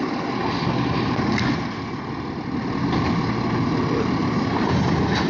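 Garbage truck engine running steadily at idle, with a sharp bang a little over a second in and another knock near the end.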